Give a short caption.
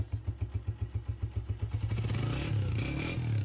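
Honda 125's single-cylinder four-stroke engine idling through a chrome aftermarket Senkie silencer.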